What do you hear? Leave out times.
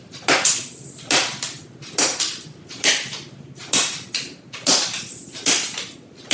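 Thrown playing cards striking foam targets on a wall, one after another.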